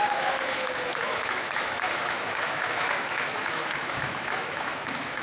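Audience applauding, individual claps distinct, thinning out toward the end.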